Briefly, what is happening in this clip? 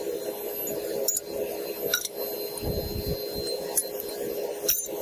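Old brass taps and pipe fittings clinking against each other and the metal tray as they are handled and dropped into a crucible: about seven sharp, ringing metallic clinks over a steady low background hum.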